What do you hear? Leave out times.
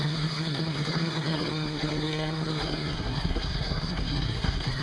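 DJI F450 quadcopter's four brushless motors and propellers humming steadily, recorded from the camera on its frame, with wind noise on the microphone.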